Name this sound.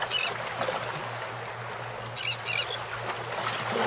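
bird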